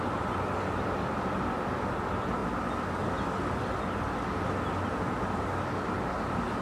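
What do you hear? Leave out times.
Steady outdoor ambience: a continuous low hum of distant traffic with an even, unchanging background noise and no distinct events.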